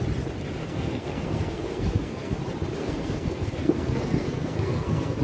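Wind rumbling on the microphone over the steady noise of city street traffic.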